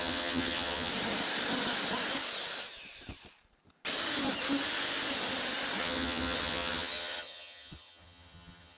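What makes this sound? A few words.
power tool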